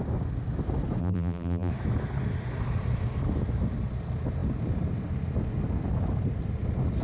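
Wind buffeting the microphone of a KTM 390 Adventure riding at highway speed, with the bike's single-cylinder engine running underneath.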